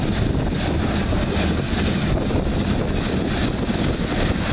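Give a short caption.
Loaded coal hopper cars of a freight train rolling past, a steady rumble of steel wheels on the rails.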